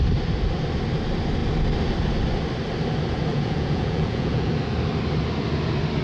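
A row of many electric fans of different kinds (box fans, oscillating pedestal and table fans, floor air circulators) running together, making a steady, even rush of air.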